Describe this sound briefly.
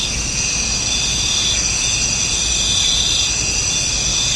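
Amazon rainforest insect chorus: steady high-pitched buzzing.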